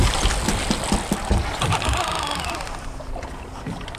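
Wind on the microphone and water sloshing against the hull of a drifting boat, with a couple of sharp knocks, the loudest about one and a half seconds in.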